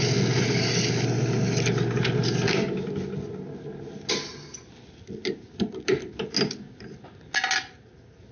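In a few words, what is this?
drill press sanding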